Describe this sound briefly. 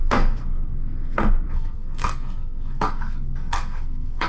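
Hands tearing into and opening a sealed hockey card box: irregular sharp crackles, tearing and clicks of wrapping, cardboard and plastic card cases being handled.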